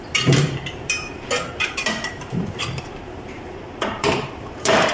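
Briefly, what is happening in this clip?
Light metal clinks and clatter from a microwave oven's magnetron and a small sheet-metal plate being handled and worked with a screwdriver: a run of sharp knocks.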